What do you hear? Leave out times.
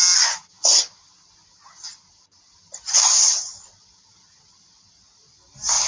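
A woman crying.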